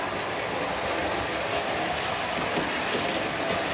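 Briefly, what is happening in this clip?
Model train running on the layout's track: a steady electric motor whine with wheels clicking over the rail joints.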